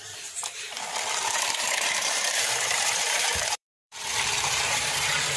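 Small electric motor of a homemade cardboard toy truck running as the truck drives along concrete: a steady mechanical whir with a low hum underneath, broken off briefly about three and a half seconds in.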